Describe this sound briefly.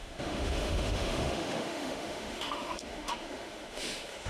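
Wind buffeting the microphone over the wash of waves on a pebble shore.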